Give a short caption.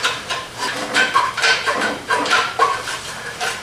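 A 9/16 wrench working the nuts on the exhaust-pipe flange bolts under the inline-six exhaust manifold.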